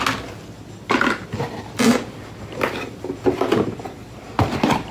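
Short rustling and clicking handling noises, about six of them spaced through the stretch, with no talk.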